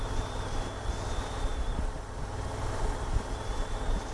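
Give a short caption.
Honda XL750 Transalp's parallel-twin engine running on the move, with a steady low rumble of engine and road noise picked up by a bike-mounted action camera.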